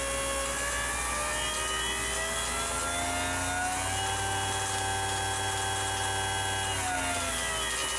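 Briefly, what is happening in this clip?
MSD Mag 44 magneto ignition test bench running and firing a row of spark plugs, giving a pitched mechanical whine.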